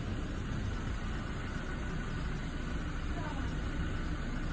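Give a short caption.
Car engine idling steadily, a low even rumble, with indistinct voices over it.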